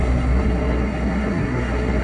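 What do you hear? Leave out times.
Bilevel commuter train pulling into a station platform, its wheels squealing in several high, steady tones as it brakes, with a few light wheel clicks.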